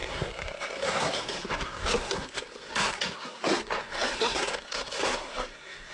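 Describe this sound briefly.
Boots crunching through snow, step after step, with trekking poles planting in the snow.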